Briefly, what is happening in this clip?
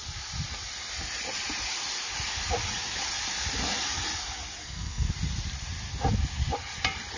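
Beef mince sizzling in a cast iron pot as a wooden spoon stirs and scrapes it, with scattered sharp clicks of the spoon against the pot.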